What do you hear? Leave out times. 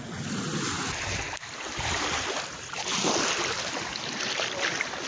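Gusty wind and surf noise at the seashore, swelling and fading unevenly.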